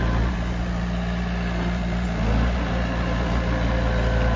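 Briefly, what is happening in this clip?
Heavy earthmoving diesel engine running, its note dipping and recovering several times as the load changes.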